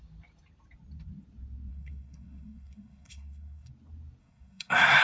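A man drinking beer from a can, with faint low swallowing sounds for a few seconds. About four and a half seconds in comes a loud, breathy exhale, a satisfied 'ahh' sigh after the swig, lasting about a second and fading out.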